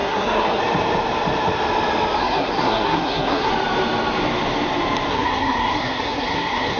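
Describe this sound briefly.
London Underground S7 stock train braking into the platform.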